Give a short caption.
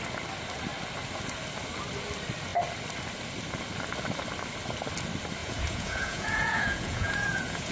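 Small-fish and brinjal curry bubbling faintly at a rolling boil in an open metal kadai over a wood fire.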